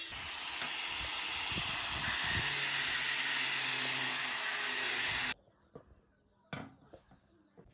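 Angle grinder with an abrasive disc grinding a steel file, a steady loud hiss of abrasive on metal that cuts off abruptly a little past halfway. After it come a few faint taps and clicks.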